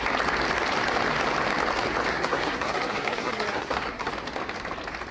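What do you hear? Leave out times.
Audience applauding.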